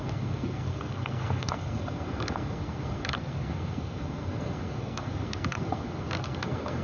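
Scattered small sharp clicks and light rustles, irregular and close by, over a steady low hum; the sharpest clicks come about two and a half and three seconds in, and near the end.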